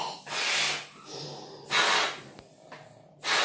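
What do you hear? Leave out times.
A man blowing up a balloon by mouth.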